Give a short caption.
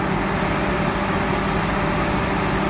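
Small electric desk fan running: a steady whir with a low, even motor hum.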